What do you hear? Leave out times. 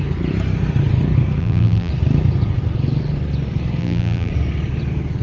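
An engine running steadily at low revs, a continuous low drone.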